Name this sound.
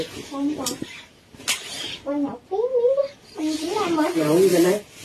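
woman speaking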